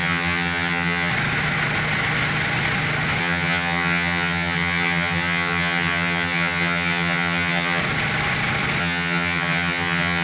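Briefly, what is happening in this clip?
The Tecnam P2002 Sierra's Rotax 912 four-cylinder engine and propeller drone steadily in flight, heard from inside the cockpit.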